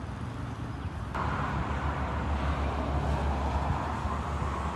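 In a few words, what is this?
ambient noise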